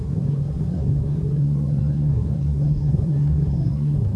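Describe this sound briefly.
Moving bus heard from inside the passenger cabin: a steady low engine hum with road noise.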